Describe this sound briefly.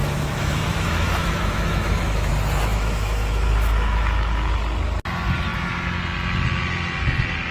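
Airboat's 30 hp Loncin engine and pusher propeller running steadily as the boat moves away, the high hiss thinning out with distance.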